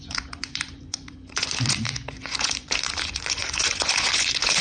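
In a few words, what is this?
candy wrapper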